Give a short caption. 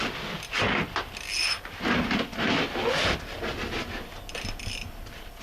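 Irregular handling noises while fishing gear is worked to bring a fish up through the ice hole: rubbing and scraping.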